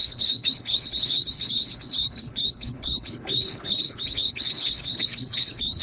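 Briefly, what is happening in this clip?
Nestlings begging to be fed.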